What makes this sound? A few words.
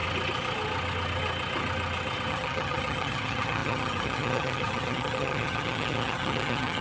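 excavator engine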